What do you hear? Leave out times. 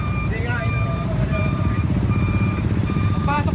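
Steady rumble of truck engines and street traffic with scattered voices.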